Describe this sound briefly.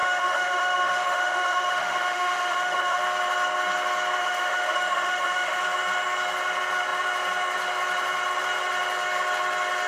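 A homemade screw oil press and its drive running steadily while pressing sunflower seeds, a constant mechanical whine made of several steady tones. It runs smoothly, with no vibration.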